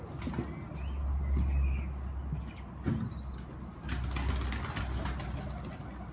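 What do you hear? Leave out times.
Tippler pigeons flapping their wings as they come down to land on the loft.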